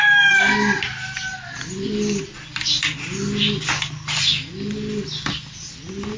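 A rooster crowing once, the loudest sound, a long call that trails off about one and a half seconds in. Under it a lower bird call repeats about once a second.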